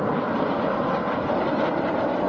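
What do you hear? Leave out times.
BAE Hawk T1 jet trainers flying over in close formation: a steady rushing jet noise from their turbofan engines.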